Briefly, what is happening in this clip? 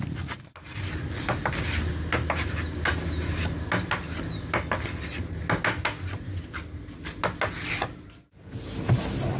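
A flat wooden stick scraping contact glue across a wooden board, with many short scrapes and sharp clicks.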